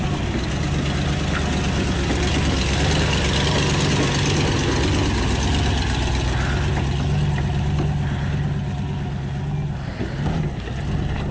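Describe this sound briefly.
Land Rover Defender's engine pulling under load as it crawls up a rocky hill climb.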